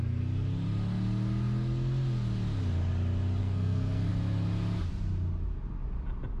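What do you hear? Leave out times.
Turbocharged 2003 Ford F-150's 5.4-litre V8 at full throttle from a rolling start, heard from inside the cab.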